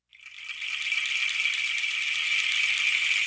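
A percussion shaker rattling in a steady, continuous roll that fades in about half a second in, after a brief silence, opening a samba-enredo recording.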